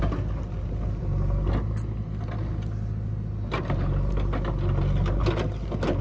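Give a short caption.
JCB 3DX backhoe loader's diesel engine running steadily while the rear bucket digs, with repeated clanks and scrapes of the bucket against rock and stones.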